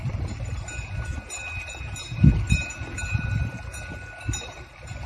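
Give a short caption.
Cowbells on grazing cattle ringing on and off as the animals move, with gusts of wind rumbling on the microphone.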